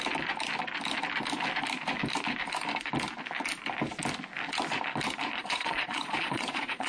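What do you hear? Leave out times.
Ratcheting screwdriver clicking rapidly as it drives the mounting screws of a light switch into its electrical box.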